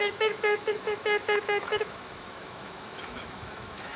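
A human voice rapidly repeating one short syllable, about five times a second for the first two seconds, then stopping. It is an onomatopoeic imitation of a bird or insect call, played from a portable speaker.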